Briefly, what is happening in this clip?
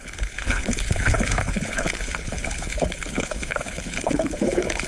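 Underwater sound picked up by a diver's camera: muffled water rushing and gurgling.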